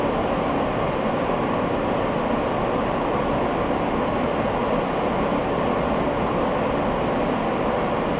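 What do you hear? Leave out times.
Inside a New York subway car running through a tunnel: a steady, unchanging rumble of wheels on rail and car body noise.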